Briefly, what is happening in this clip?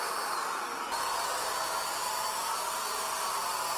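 Cordless electric paint sprayer running as it sprays water-based polyurethane: a steady rush of air with a high motor whine.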